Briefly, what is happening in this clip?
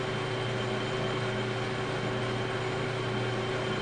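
Metal lathe switched on and running steadily, its chuck spinning a brass valve part.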